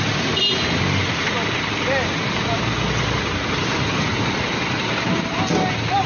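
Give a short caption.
Street traffic and vehicle engines running steadily, with scattered voices of people talking over it.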